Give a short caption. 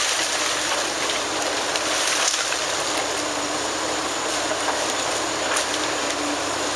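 Liebherr tracked demolition excavator running with a steady diesel hum while it tears into a building, with rubble and debris crashing and rattling down in repeated surges, several times louder.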